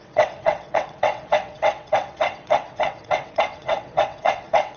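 Fried cashews being shaken in a steel bowl with salt and spice powders, rattling against the steel in a steady rhythm of about four knocks a second.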